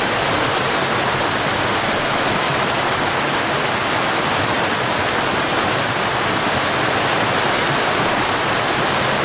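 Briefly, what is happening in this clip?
Steady, unbroken rush of a waterfall, water cascading down over rocks.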